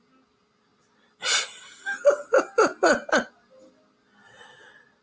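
A woman laughing briefly: an intake of breath about a second in, then five quick 'ha' pulses, each falling in pitch.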